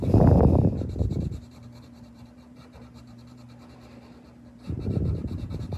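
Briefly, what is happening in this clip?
Coloured pencil scratching faintly on paper as it colours in, over a faint steady hum.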